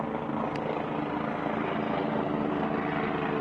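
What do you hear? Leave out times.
Agusta A109 police helicopter flying overhead.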